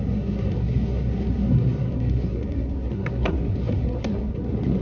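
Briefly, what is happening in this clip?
Car interior while driving in rain: the engine running and tyres hissing on a wet road, with scattered taps on the windscreen.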